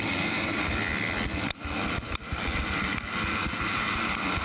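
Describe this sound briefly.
Dirt bike engine revving hard and accelerating from a motocross start, heard close up from the rider's helmet, with the engines of the surrounding pack of bikes. The engine note climbs and dips over and over.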